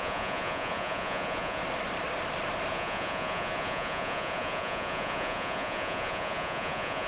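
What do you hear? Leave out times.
Mercedes-Benz fire truck diesel engine idling steadily.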